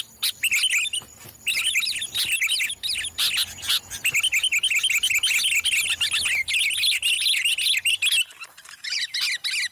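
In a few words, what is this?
bulbul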